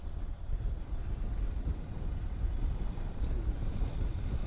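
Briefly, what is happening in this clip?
Motorcycle on the move: loud, steady wind rumble on the microphone over the bike's running engine and road noise.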